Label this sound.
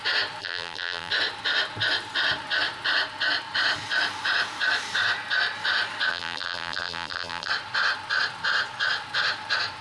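model locomotive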